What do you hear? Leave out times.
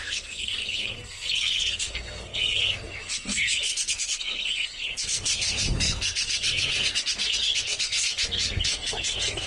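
A flock of budgerigars chattering continuously: a dense, busy mix of chirps, warbles and rapid clicking calls.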